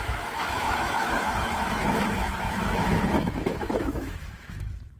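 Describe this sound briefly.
Battery-powered electric ice auger drilling through lake ice: a steady motor whine with the blades grinding into about seven inches of solid ice under slush.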